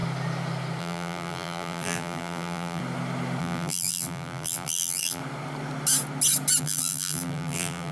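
Otter hidden in a rock crevice, giving several loud, harsh hissing calls in the second half, over a steady low hum.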